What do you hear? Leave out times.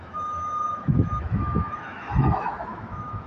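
Front-loader garbage truck's backup alarm beeping.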